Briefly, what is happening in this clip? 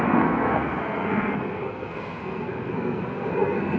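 Jet airliner's engines passing overhead on climb-out.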